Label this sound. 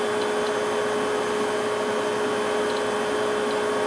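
radiation counter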